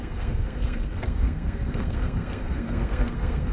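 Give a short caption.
Mountain bike ridden along a dirt trail: a steady rumble of wind and tyre noise with scattered small clicks and rattles from the bike.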